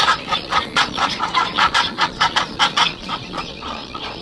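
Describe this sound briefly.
A flock of birds calling at once.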